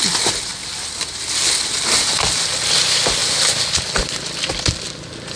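Dry bamboo leaves and litter rustling while bamboo shoots are cut from the ground, with a run of sharp knocks from the cutting tool, the loudest about two and a half, four and a quarter, and four and a half seconds in.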